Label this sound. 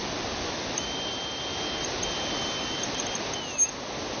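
whistle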